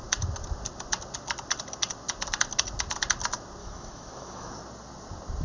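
Typing on a computer keyboard: a quick run of key clicks for about four seconds that then stops, with a soft low thump near the end.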